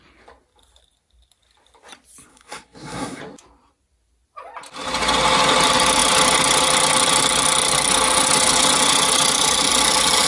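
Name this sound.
wood lathe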